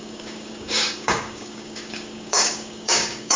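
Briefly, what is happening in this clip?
A metal spoon scraping and knocking against a stainless-steel colander as cooked macaroni is scraped into a pot: a soft scrape.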